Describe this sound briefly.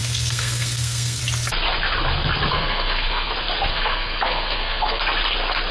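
Spice-coated mackerel pieces sizzling in shallow oil in a nonstick frying pan, with scattered pops and crackles over a steady low hum.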